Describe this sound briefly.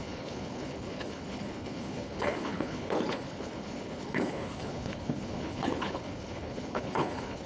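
Tennis ball struck by racquets back and forth in a rally.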